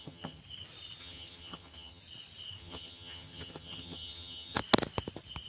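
Chorus of night insects: a steady high pulsing trill and a lower, faster chirping go on together. Scattered clicks and taps sound over them, the loudest about four and a half seconds in.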